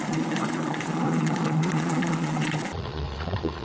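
Underwater ambience heard through a camera housing: a steady hiss with many small clicks and crackles scattered through it. About three seconds in the sound changes abruptly to a duller tone with more low rumble.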